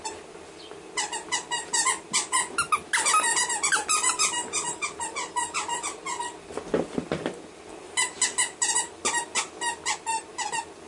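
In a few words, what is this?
dog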